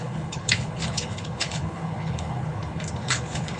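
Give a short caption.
Kitchen knife cutting an onion: a handful of faint, irregular crisp cuts and clicks, with a low steady hum underneath.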